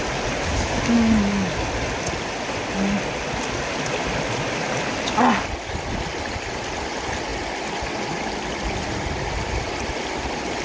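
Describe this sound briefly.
Shallow river rushing steadily over rocks and stones.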